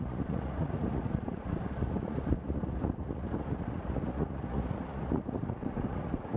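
Wind buffeting the microphone: a loud, uneven low rumble, with a faint steady machine hum underneath.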